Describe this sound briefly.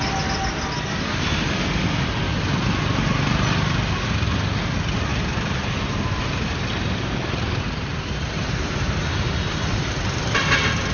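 Busy street traffic.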